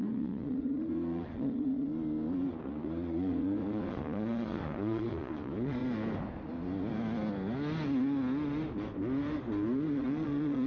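Dirt bike engine heard from on board while riding, its pitch rising and falling constantly as the throttle is opened and closed over a rough trail.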